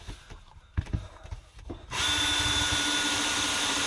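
Ryobi cordless drill driving a screw through a wooden board into a wall stud. The motor stops at the start, a couple of knocks follow, then it runs again steadily at one even pitch for about two seconds from about halfway in and stops near the end as the screw sinks in.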